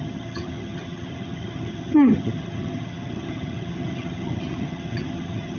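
One short vocal sound falling in pitch about two seconds in, over a steady low hum of room noise.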